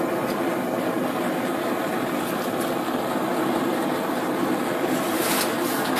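Homemade forge burner built from 3/4-inch pipe, running with a steady rushing noise. A few light clicks near the end.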